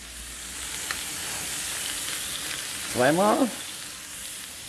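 Thin strips of raw roast beef, bacon and cheese-topped burger patties sizzling on a hot flat-top griddle. The steady hiss swells a little in the first second or so, with a light click about a second in.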